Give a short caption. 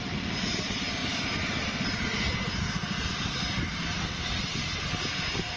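Embraer Legacy business jet's two rear-mounted turbofans running at taxi power.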